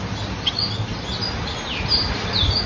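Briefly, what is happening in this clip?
Bengalese finches chirping.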